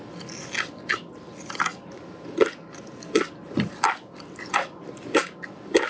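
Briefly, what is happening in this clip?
Close-miked crunching and chewing of a frozen block of passion fruit pulp with its seeds, bitten off and crushed between the teeth.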